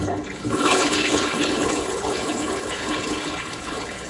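Mansfield Alto toilet flushing: a clunk as the handle is pressed, then, about a second in, the loud rush of water swirling through the bowl, easing a little toward the end.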